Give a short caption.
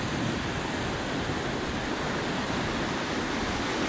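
Ocean surf breaking and washing over a rocky shore.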